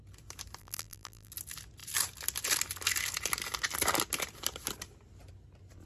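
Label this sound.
foil wrapper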